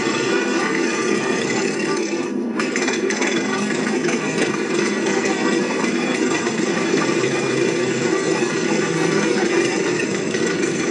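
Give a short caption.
An engine running steadily with a rattle.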